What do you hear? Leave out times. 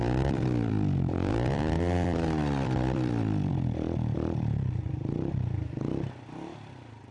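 Kuba 125 cc motorcycle engine revved through an aftermarket exhaust.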